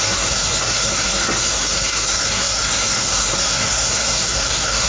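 Chicken roast in gravy sizzling steadily in an electric frying pan, with a few faint clicks of metal tongs against the pan.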